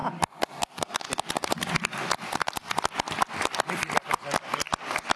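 Applause from a small group: separate hand claps can be heard, at several claps a second, thinning as speech resumes.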